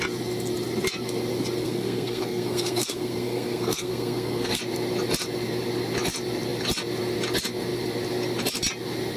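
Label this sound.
center punch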